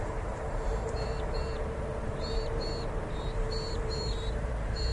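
Steady distant hum of the Durafly Spitfire Mk 24's electric motor and propeller in flight, over low rumble from wind on the phone's microphone. From about a second in, a bird gives short high chirps, often in pairs, about ten in all.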